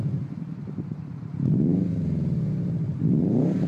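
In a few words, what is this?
car exhaust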